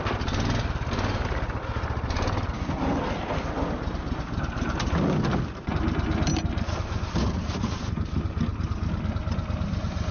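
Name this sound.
snowmobile engine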